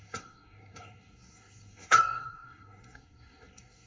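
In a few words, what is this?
metal frame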